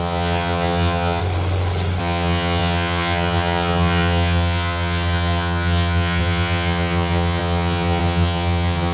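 Diesel tractor engines running with a steady low drone as tractors pull harrows through loose dirt.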